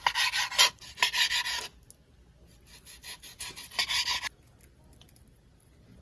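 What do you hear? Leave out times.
Kitchen knife sawing through a seared beef steak on a cutting board.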